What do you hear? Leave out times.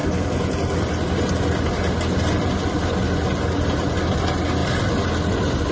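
Mahindra 475 DI tractor's diesel engine running steadily under load, mixed with the steady rattle of a front-mounted reaper binder cutting wheat and tying it into bundles.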